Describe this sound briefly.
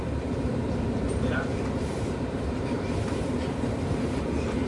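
Steady low rumble of a London double-decker bus heard from inside the upper deck, the engine and body running as the bus draws up to red traffic lights.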